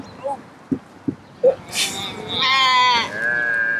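A person imitating a sheep, giving a loud, wavering bleat about two and a half seconds in, followed by a steadier held note. A few soft knocks and clicks come before it.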